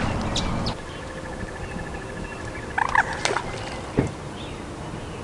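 Waterside ambience with a bird calling briefly about halfway through. A thin steady buzz lasts a couple of seconds before the call. A few clicks and a dull plop follow as a cast carp rig lands in the water.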